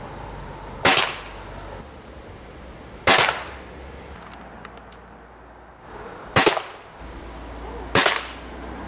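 PP700 SA pre-charged pneumatic air pistol firing four shots. Each is a sharp crack with a brief tail, unevenly spaced, the last two about a second and a half apart.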